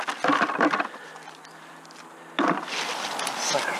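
Stones being dropped into a bucket: a run of knocks and clatters in the first second, a short pause, then more clattering from about two and a half seconds in.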